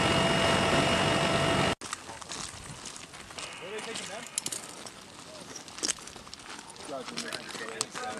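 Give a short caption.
Loud, steady drone of a military aircraft's cabin in flight, with several high steady whines over the engine and rotor noise.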